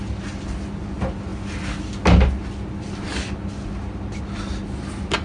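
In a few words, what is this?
knock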